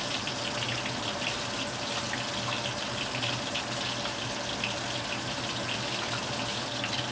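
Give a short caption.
Kitchen tap running steadily into a metal bowl in a stainless steel sink, splashing water, with a low steady hum beneath.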